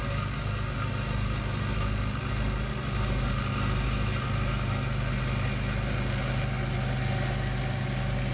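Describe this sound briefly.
Steady diesel engine hum of road-surfacing machinery, a chip-spreading dump truck and a double-drum road roller, running through the whole stretch.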